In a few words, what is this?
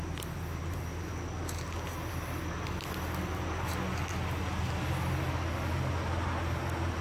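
cat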